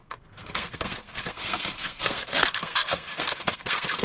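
Cardboard box and foam packaging scraping and rustling in irregular strokes as a car speaker set in its foam tray is slid out of the box.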